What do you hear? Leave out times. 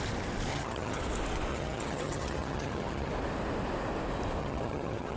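Ocean surf washing over the sand in a steady rush, with wind on the microphone.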